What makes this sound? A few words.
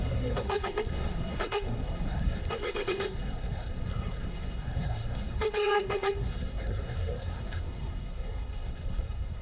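vehicle horn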